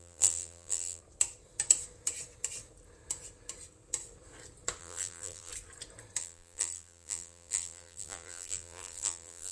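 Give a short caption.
Thick tomato-chili salsa being stirred with a silicone spoon in a stainless steel pot.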